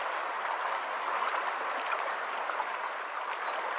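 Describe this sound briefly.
Shallow rocky stream flowing over stones in small riffles: a steady, even rush of running water.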